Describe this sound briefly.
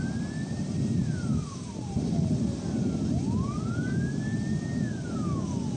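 Emergency vehicle siren wailing.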